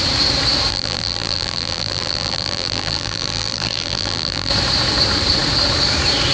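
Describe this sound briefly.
Insects trilling in one steady high-pitched drone, with a few light clicks and taps.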